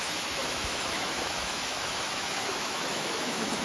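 Water rushing steadily over a small rocky waterfall into a pool, an even hiss with no breaks.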